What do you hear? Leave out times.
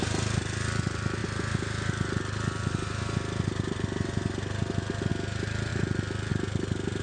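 ATV engine running with a steady, rapid low pulsing, starting abruptly just into the clip.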